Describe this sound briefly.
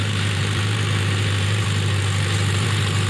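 Mahindra Yuvo Tech+ 585 DI tractor's diesel engine running steadily under load while it pulls a rotavator through the soil.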